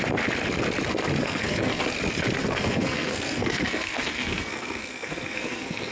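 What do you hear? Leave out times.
Mountain bike riding fast along a rough dirt singletrack: knobby tyres rolling over dirt, roots and stones, and the bike rattling and knocking over the bumps.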